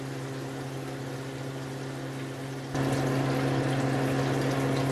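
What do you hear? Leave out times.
Fish deep-frying in a pot of hot oil.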